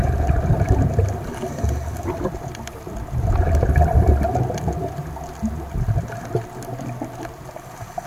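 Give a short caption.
Scuba diver breathing through a regulator underwater.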